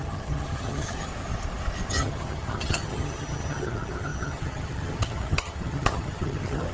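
Scraping and several sharp clicks as a knife works a block of set soap loose from a small stainless steel bowl and the bowl is turned over and handled, over a low rumbling background.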